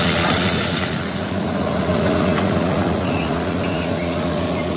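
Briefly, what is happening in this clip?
Hitachi hydraulic excavator's diesel engine running steadily under work.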